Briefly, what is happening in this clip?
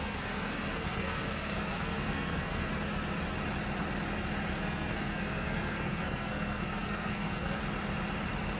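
Diesel engine of a MAN TGL 12.180 tow truck idling steadily with a low hum, kept running while its loader crane lifts a motorbike onto the flatbed.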